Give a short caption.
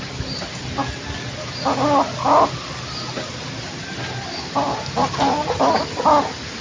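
Domestic hens clucking while they forage.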